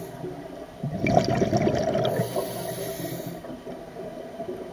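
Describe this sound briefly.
Scuba diver breathing through a regulator underwater.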